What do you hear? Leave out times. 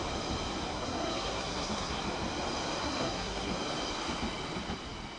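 London Underground 1992 Tube Stock train accelerating out of the platform: the traction motors' electric whine climbs steadily in pitch over the wheel and track rumble.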